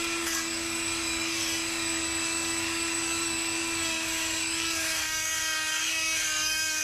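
Handheld rotary tool with a small cut-off wheel grinding into the head of a bolt. It gives a steady high-pitched whine with a grinding hiss, and cuts off abruptly at the end as the piece of the bolt head comes off.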